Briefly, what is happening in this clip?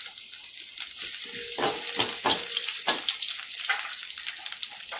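Crushed garlic cloves, skins on, sizzling in hot oil with red chillies and tempering spices in a kadai: a steady high hiss with fine crackles, while a steel spoon stirs them.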